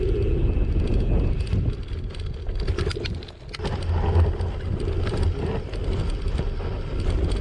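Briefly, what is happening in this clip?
Gravel bike riding over a rough dirt and stone trail, heard from the handlebar: continuous tyre noise on the loose surface, with the bike rattling over bumps.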